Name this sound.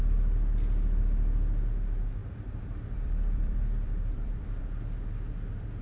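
engine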